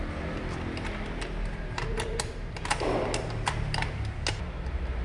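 Small metal parts of a Mercedes 911's Bosch diesel injection pump clicking and tapping as it is taken apart by hand, with many irregular sharp clicks and a short scrape about three seconds in. A steady low hum runs underneath.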